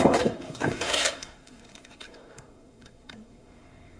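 Hand tools being handled on a workbench: about a second of clattering and rustling, then a few faint clicks.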